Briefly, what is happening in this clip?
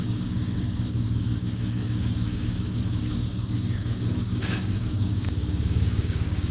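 Insects chirring in a steady high-pitched drone, with a low steady motor hum underneath.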